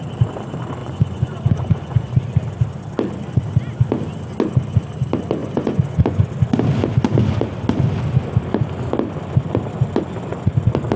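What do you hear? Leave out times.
Star mine fireworks barrage.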